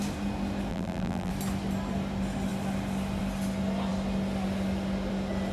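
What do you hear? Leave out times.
Kawasaki C151 electric multiple unit running along the line, heard from inside the carriage as a steady low hum over even rolling noise, with a faint click or two.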